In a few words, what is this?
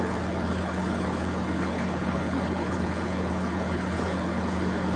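cow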